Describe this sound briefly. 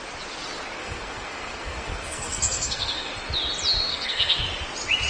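Several forest birds singing.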